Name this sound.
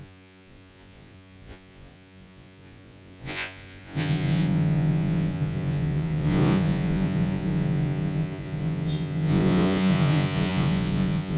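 motorcycle engine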